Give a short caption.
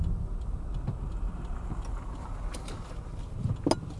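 A car's engine and road noise heard from inside the cabin as it drives.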